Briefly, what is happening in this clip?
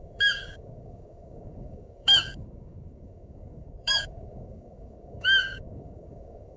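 Siberian musk deer calling.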